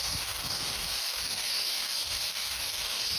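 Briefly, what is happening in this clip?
Cicadas singing in the trees: a high, pulsing buzz that swells and fades in repeated phrases over a steady high hiss.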